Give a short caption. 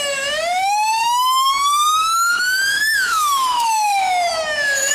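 Ambulance siren wailing, its pitch sliding slowly down and up in long sweeps.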